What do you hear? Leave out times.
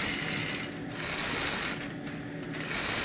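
Manual chain block (chain hoist) being worked hand over hand, its chain rattling and its pawl clicking, over the loud, steady drone of running machinery in an engine room.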